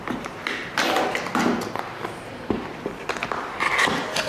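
A sealed cardboard battery box being opened by hand: irregular taps and light knocks, with a few short bursts of cardboard scraping and rustling as the packaging is pulled apart.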